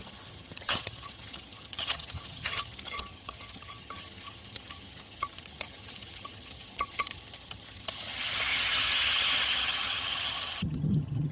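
Scallions and garlic frying in oil in an 8-inch Lodge cast iron skillet, crackling and sizzling while a wooden spatula stirs and scrapes them. About eight seconds in, water poured into the hot pan sets off a loud hiss that stops abruptly, followed by brief low splashing of water into liquid near the end.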